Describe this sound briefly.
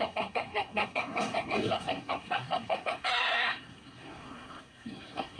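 Village chickens clucking in quick repeated clucks.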